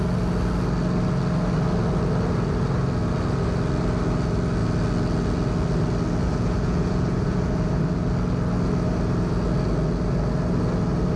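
Guimbal Cabri G2 helicopter's four-cylinder Lycoming piston engine and rotors running steadily while hover-taxiing, heard from inside the cabin as an even drone with a low hum.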